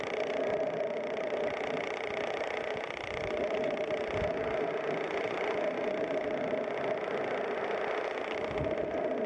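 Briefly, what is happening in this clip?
Steady droning hum of a boat engine heard underwater, two even tones holding level.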